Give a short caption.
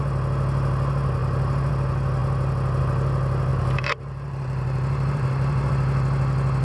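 2017 Yamaha FZ-10's inline-four engine idling steadily just after starting.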